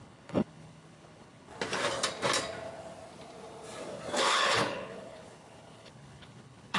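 Oven door of a small camper-van propane range opening and a casserole dish being dragged out over the metal oven rack with a rasping scrape, then a sharp knock near the end.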